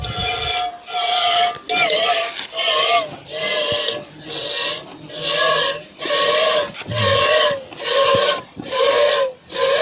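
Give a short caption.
Hand-milking a goat into a small steel bowl.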